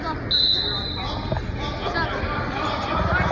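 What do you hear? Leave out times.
Coaches and spectators shouting during a wrestling bout.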